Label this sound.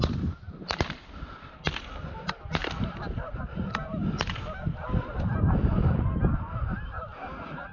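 goose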